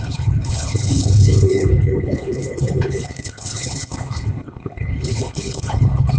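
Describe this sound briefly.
Inside a heavy truck's cab: the diesel engine running low and steady on a winding mountain descent, with a faint steady high whine and occasional short rattles.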